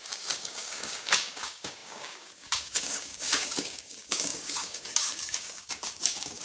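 Golden retriever tearing wrapping paper off a present with teeth and paws: irregular crinkling and ripping of paper.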